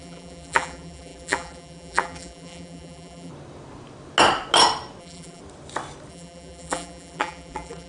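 Kitchen knife coarsely chopping basil on a wooden board: a few slow, spaced knocks, with two louder, ringing knocks about four seconds in and several lighter ones after.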